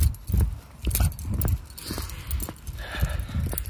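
Footsteps of a person walking on a tarmac road, about two steps a second, picked up by a handheld phone.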